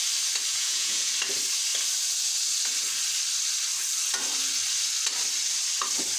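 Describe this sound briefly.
Salmon pieces going into hot oil in a metal wok.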